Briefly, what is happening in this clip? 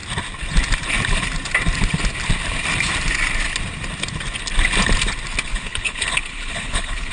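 Trek Slash 9 full-suspension mountain bike descending a rough dirt downhill track at speed. The tyres hiss and crunch over loose dirt, the bike rattles, and irregular sharp knocks come from hitting bumps, all over a steady low wind rumble.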